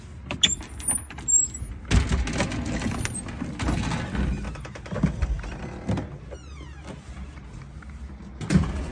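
Screen door and wooden front door being opened and handled: latch clicks about half a second in, a thin high squeak, a stretch of rattling and scuffing, then a knock about eight and a half seconds in.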